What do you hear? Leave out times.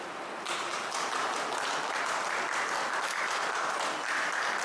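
A small group clapping.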